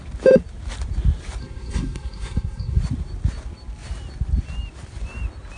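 Footsteps and handling on a grassy canal bank, with irregular soft low thumps. About half a second in comes one short, loud pitched call. A few faint bird chirps follow near the end, over a thin high steady tone.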